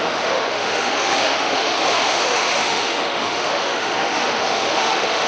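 Steady, even rushing noise with no distinct knocks, tones or rhythm.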